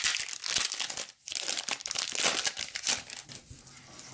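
A 1992 O-Pee-Chee Premier hockey card pack being torn open, its wrapper crinkling in a quick, irregular run of crackles that thins out near the end.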